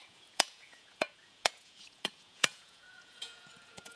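Machete blade striking a husked coconut, six sharp knocks about two a second, cracking the shell open.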